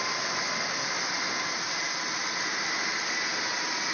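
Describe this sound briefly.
Automatic truck wheel wash: many high-pressure spray nozzles hissing hard against a dump truck's wheels and chassis, over the truck's diesel engine running as it creeps through.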